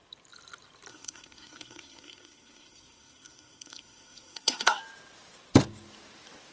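A hot drink trickling softly out of a stainless steel vacuum flask into its metal cup. About four and a half seconds in come a few sharp, ringing metallic clinks as the flask is closed, then a loud knock as the flask is set down.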